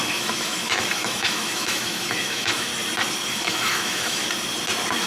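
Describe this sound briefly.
Kitchen knife tapping and scraping diced red bell pepper off a plastic plate into a ceramic bowl: a run of light, irregular clicks and taps.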